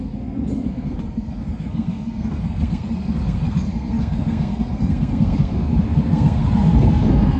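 Electric freight train rolling past close by: steady rumble and clatter of empty flat wagons' wheels and bogies on the rails, loudest about seven seconds in.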